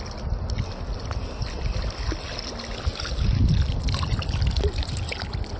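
River water trickling and lapping close by, with low rumbling gusts on the microphone, loudest about three seconds in, and a few light clicks.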